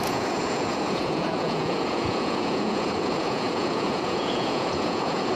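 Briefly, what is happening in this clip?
Steady riverside ambience: an even hiss with a faint, steady high-pitched insect drone.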